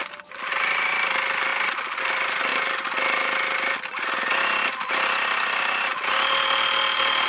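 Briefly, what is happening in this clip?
Singer Quantum Stylist 9960 sewing machine stitching a straight seam through thick fabric, its motor whining steadily.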